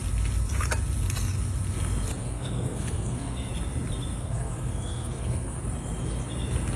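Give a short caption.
Wet squelching and soft clicks of smoked pork butt being handled in its juices: the bone pulled out and the meat pulled apart by gloved hands, over a steady low rumble.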